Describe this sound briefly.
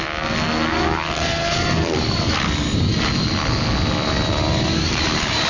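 Align T-Rex 700E electric RC helicopter flying overhead: a steady high whine from its brushless motor and gears over the rotor noise. The pitch slides up and down and the loudness swells and fades as it manoeuvres and passes.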